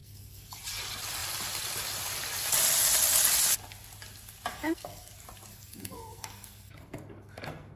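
Food sizzling as it fries in oil in a frying pan, stirred with a metal spatula. The sizzle cuts in about half a second in, grows louder, and stops abruptly partway through, leaving only a few faint short sounds.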